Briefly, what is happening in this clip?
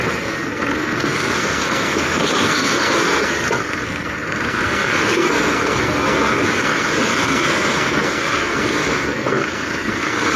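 Fiat 640 tractor's diesel engine running under load while bricks slide and clatter out of its raised tipping trolley, with scattered clinks and knocks.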